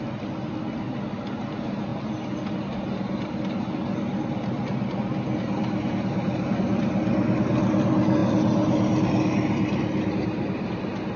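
Large-scale model Amtrak diesel locomotive and passenger cars running along the track: a steady rolling rumble and motor hum that swells as the locomotive passes close, loudest about two-thirds of the way through, then eases as the cars go by.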